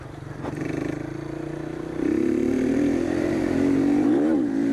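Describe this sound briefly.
Motorcycle engine pulling hard several times, its pitch rising through each run and dropping between them.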